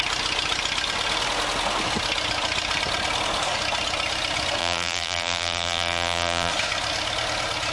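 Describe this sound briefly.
Massey Ferguson 35 tractor engine running steadily while the tractor drags a dozer blade through gravel to level it, with occasional knocks.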